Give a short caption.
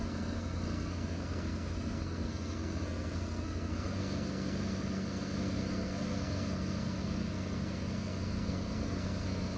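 Heavy diesel engine of the piling rig running steadily at a constant speed with a deep, even hum.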